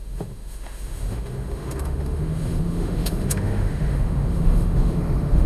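Low rumble of a motor vehicle, growing steadily louder, with a few faint clicks.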